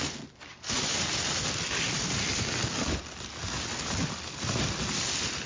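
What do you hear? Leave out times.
Crinkling, rustling noise in long bursts.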